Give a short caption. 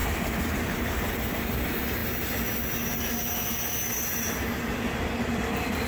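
Autorack freight cars rolling past on steel rails: a continuous rumble and rattle of wheels and car bodies, with thin, high-pitched wheel squeals now and then.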